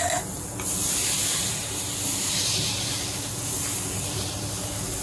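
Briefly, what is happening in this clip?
Crepe batter hissing on a hot round crepe griddle as it is ladled on and spread thin with a wooden spreader.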